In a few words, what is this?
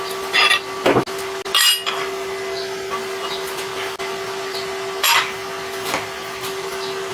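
arc welding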